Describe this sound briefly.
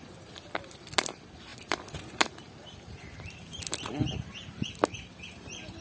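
A cast net being handled on wet ground: scattered sharp clicks and soft low thuds.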